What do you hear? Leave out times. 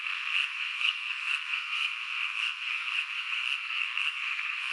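A dense chorus of many frogs calling at once, their croaks overlapping into a steady, unbroken din.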